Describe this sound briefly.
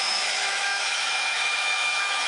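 Multi-spindle 4-axis CNC wood router running, its spindle motors giving a steady whine over the noise of the bits cutting into wooden blanks turning on the rotary axes.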